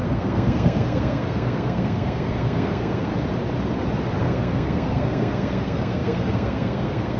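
Steady rush of wind and water with a low rumble underneath, unchanging throughout.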